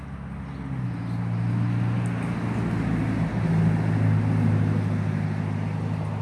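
A motor vehicle's engine running with a steady low hum, growing louder over the first couple of seconds and then holding.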